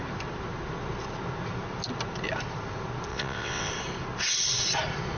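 Steady low rumble of a car's engine running, heard from inside the cabin, with a few faint clicks about two seconds in and a short, loud hiss about four and a half seconds in.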